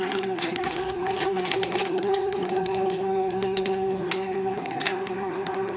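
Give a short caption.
Plastic packaging and an anti-static bag crinkling and rustling as they are handled and opened.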